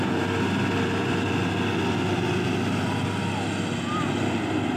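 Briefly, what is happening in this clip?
Tata Hitachi crawler excavator's diesel engine running steadily.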